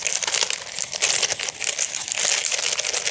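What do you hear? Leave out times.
Plastic bag being crumpled and handled without pause, a continuous stream of sharp crinkling crackles.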